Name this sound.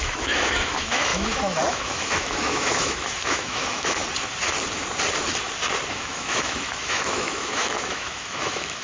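frogs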